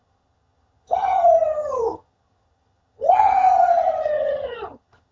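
Two long howls, each holding a steady pitch and then sliding down at the end, followed by a short low thump and a few clicks near the end.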